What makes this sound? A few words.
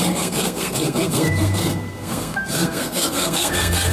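hand saw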